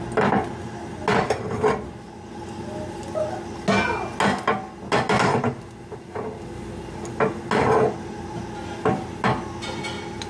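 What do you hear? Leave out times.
A cooking utensil knocking and scraping in a skillet, with the pan clattering on the gas stove grate, as garlic frying in oil is stirred. The clanks come irregularly, about fifteen in all.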